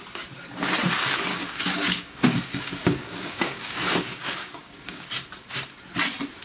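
Packing material being handled inside a cardboard box: a styrofoam insert lifted out, bubble wrap crinkling as a box cutter slices it open, and crumpled paper padding rustling, with irregular scrapes and sharp knocks.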